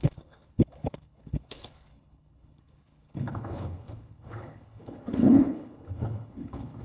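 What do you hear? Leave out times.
Handling noise on a workbench: a few light clicks and taps.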